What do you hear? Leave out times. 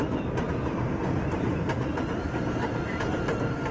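New York City subway train on the 7 line rolling at speed along elevated steel track, with a steady rumble and clatter of wheels on rail.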